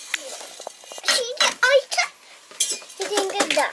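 A young child's high voice in two short stretches, with a few light clicks and clinks in between.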